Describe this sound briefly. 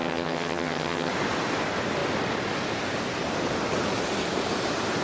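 Ocean surf on a beach: a steady wash of breaking waves that swells a little now and then.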